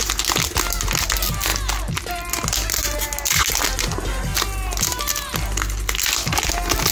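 Foil wrapper of a Pokémon booster pack crinkling and tearing as it is opened by hand, an irregular run of small crackles.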